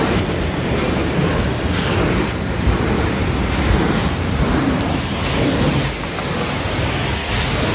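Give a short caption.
Steam carpet cleaner's wand running: a steady loud hiss as it sprays and draws across the carpet, with irregular low thumps underneath.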